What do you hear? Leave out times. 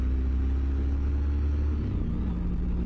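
Motorcycle engine running at cruising speed with wind and road noise, heard from the rider's seat.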